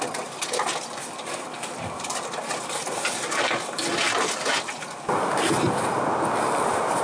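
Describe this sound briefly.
A hand brace with a long auger bit boring into a log, with faint rasping of wood and a few knocks as the bit is drawn out.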